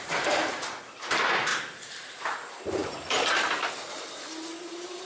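Forklift rolling a pallet over the steel dock plate into a trailer: a run of loud, clattering bangs. Near the end comes a faint, steady whine that slowly rises in pitch.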